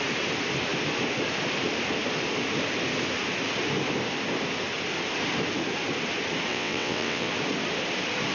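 Passenger train running through floodwater that covers the tracks, its coaches churning up and spraying the water: a steady, unbroken rush of water and train noise.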